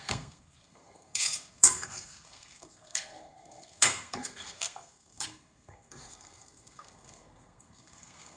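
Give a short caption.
A metal fork scraping and clinking against a stainless steel frying pan as spaghetti is tossed and turned in its tomato sauce, in irregular spells with short quiet gaps between.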